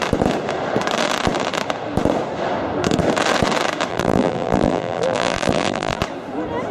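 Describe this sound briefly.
Wolff Goblin Nation fireworks firing a rapid, irregular run of shots.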